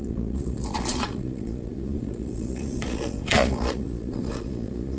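Low, steady room hum with one sharp click about three and a half seconds in and a fainter knock about a second in.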